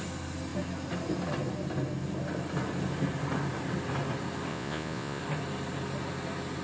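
Cat 345GC hydraulic excavator working: a steady low diesel engine hum under load, with irregular knocks and scraping as the bucket digs into loose coal.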